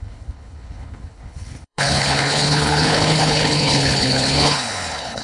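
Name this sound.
chainsaw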